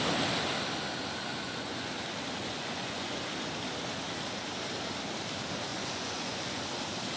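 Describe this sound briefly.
Fast mountain river rushing over boulders in white-water rapids, a steady loud churning.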